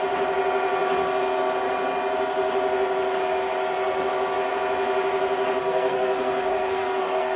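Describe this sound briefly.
Bridgeport milling machine's belt-driven step-pulley head running steadily at its 660 RPM step.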